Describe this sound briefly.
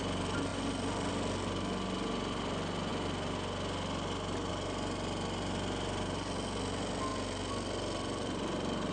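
Small Mariner outboard motor running steadily at one speed, driving the boat along.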